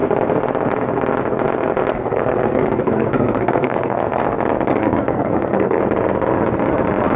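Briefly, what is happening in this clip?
Space Shuttle launch noise from the two solid rocket boosters and three main engines, heard from about three miles away: a loud, continuous rumble shot through with rapid crackling.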